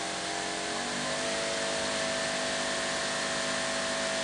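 Greenworks Pro 2700 PSI electric pressure washer running with the trigger held: a steady hiss of water jetting through a 25-degree nozzle over the hum of its induction motor and pump. The hum shifts in pitch for about the first second as it comes up to pressure, then holds steady.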